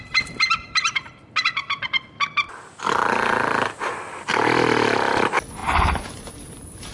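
Animal calls: two quick runs of short, sharp, high notes, then two loud, rough calls of about a second each and a shorter low one.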